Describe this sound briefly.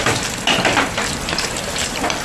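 Hands squishing and kneading raw, seasoned chicken strips on a plate: irregular wet squelches and small clicks over a steady hiss of a tap running into a steel sink.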